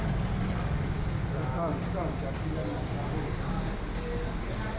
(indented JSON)
{
  "title": "Ln., Siwei Rd., Banqiao Dist., New Taipei City - Closing time",
  "date": "2015-07-29 16:02:00",
  "description": "Walking through the market, Closing time, Traffic Sound",
  "latitude": "25.03",
  "longitude": "121.46",
  "altitude": "16",
  "timezone": "Asia/Taipei"
}